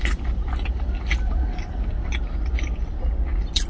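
A person chewing a mouthful of jjajang rice, with many small wet mouth clicks, over a low steady hum.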